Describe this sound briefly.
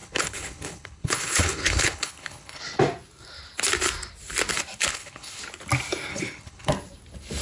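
Unofficial Lego-brick Rubik's cube being turned by hand: irregular clicks and short plastic rattles and scrapes as its layers twist.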